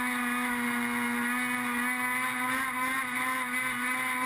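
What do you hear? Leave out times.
Small two-stroke petrol engine of a radio-controlled F1 outboard racing boat running flat out, heard close up from on board with the hiss of spray.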